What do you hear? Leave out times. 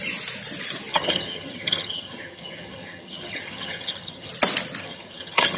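Twigs and dry leaves crackling and snapping as someone moves through undergrowth.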